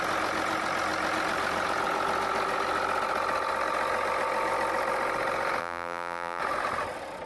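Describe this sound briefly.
Allis-Chalmers 7040 tractor's six-cylinder diesel engine idling steadily.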